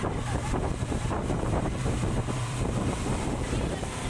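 Speedboat engine running steadily under way, with a constant low hum, and wind buffeting the microphone.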